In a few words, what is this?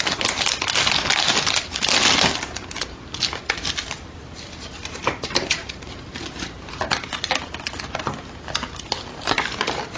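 plastic packaging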